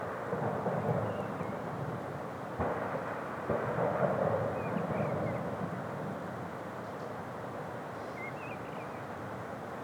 Soundscapes > Nature
Switzerland Kandersteg booms birds
Recording of nearby birds and mysterious distant boom sounds high above Kandersteg near Oeschinensee. Recorded April 26 2025 with Clippy EM272s.